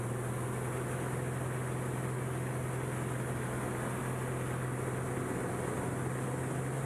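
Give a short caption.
Aerobatic monoplane's piston engine and propeller heard from inside the cockpit: a steady low drone with air hiss over it.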